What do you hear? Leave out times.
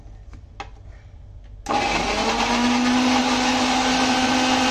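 Kitchen mixer grinder (mixie) grinding green chillies and garlic with a little water into a paste: a few clicks of the jar being handled.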